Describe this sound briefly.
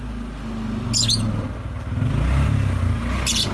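Rosy-faced lovebirds chirping.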